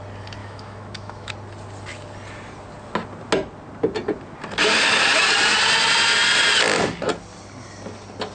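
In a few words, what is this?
cordless drill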